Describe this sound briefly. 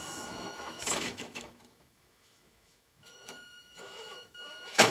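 Small electric RC rock crawler running over stone, its motor and drivetrain whining with a thin steady high tone.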